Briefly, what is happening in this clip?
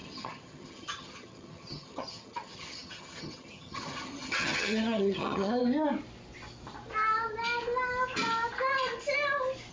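Metal tools and parts of a stationary exercise bike clinking and knocking as they are picked up and fitted, a scattered series of short clatters.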